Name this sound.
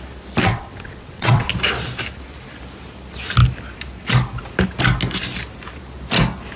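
slime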